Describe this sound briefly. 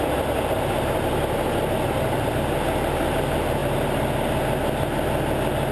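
Cummins N14 inline-six diesel in a semi-truck idling steadily while warming up after a cold start in near-freezing weather.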